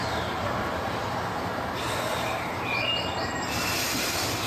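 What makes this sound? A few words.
bird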